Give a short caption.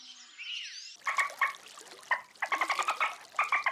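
A run of farm-animal calls.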